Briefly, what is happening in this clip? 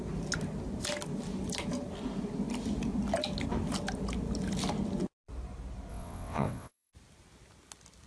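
Slime being squished, pressed and pulled by hand: quiet sticky crackling and squelching, full of small sharp pops and clicks. The sound breaks off abruptly between short clips of different slimes: a glossy swirled slime, a clear green glitter jelly slime, and a bead-filled floam slime.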